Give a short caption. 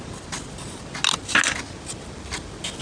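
Thin laser-cut plywood puzzle pieces clicking and tapping against each other as they are handled and pressed together. The clicks are sharp and scattered.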